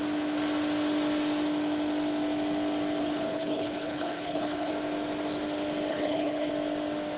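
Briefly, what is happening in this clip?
Belt-driven rotary drum machine running, with its burner firing: a steady mechanical drone carrying a constant hum.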